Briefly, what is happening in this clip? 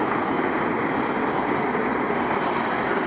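A business jet's rear-mounted jet engines running loud and steady as the jet taxis and turns: a broad rumbling rush with a high whine on top.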